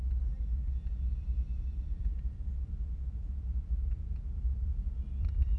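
Steady low rumble of road and engine noise inside a car's cabin as it drives along a highway.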